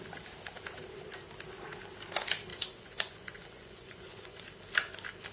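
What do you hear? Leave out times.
T6 Torx screwdriver backing a mounting screw out of the side of a 2.5-inch laptop hard drive, with the drive handled in the hand: light irregular clicks and ticks.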